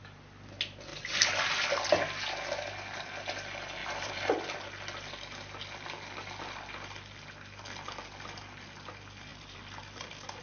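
Boiling water poured in a steady stream into a large glass bowl, strongest about one and a half seconds in and slowly thinning out toward the end. A single click comes just before the pour starts.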